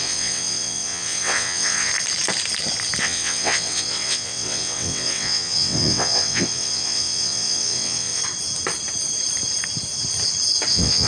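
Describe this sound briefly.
Chorus of night insects.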